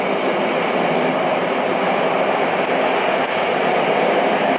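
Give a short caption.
Tokyo Metro Namboku Line subway train running between stations, heard from inside the car: a loud, steady rush and rumble of wheels on rail with a few faint held tones over it.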